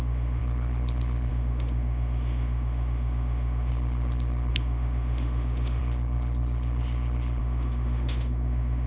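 Scattered computer keyboard taps and mouse clicks, with a quick run of key taps about two-thirds of the way through, over a steady low hum.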